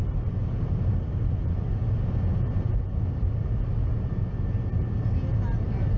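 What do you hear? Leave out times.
Steady, loud low rumble of road and wind noise inside a moving car's cabin at highway speed.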